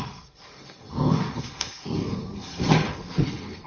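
Golden retriever puppies growling in short low bursts, four or so, as they tug at a piece of cloth between them.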